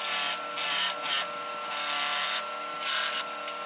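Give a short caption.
Benchtop drill press spinning a sanding drum while the edge of a curved wooden piece is pressed against it: a loud rough sanding noise over the motor's steady whine, rising and dipping as the wood is worked.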